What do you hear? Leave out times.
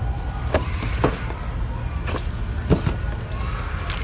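Boxed dolls being shuffled and knocked together by hand on a store shelf: several short knocks and rustles over a steady low hum of store background noise.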